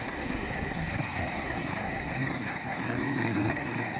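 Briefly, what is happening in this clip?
SK modified race car's small-block V8 running hard at racing speed, heard onboard from just above the engine.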